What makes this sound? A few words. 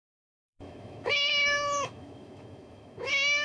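cat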